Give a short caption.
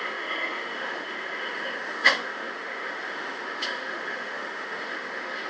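Distant siren wailing, played back through a TV's speaker.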